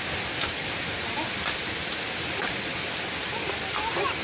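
A faint series of sharp clicks, about one a second, with a few short, faint chirps among them.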